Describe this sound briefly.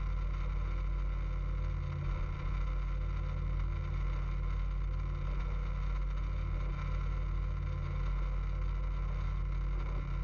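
Motorboat engine running steadily at a constant speed, a loud, unchanging drone.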